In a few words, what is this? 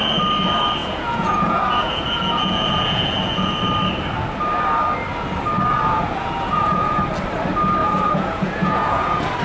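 reversing alarm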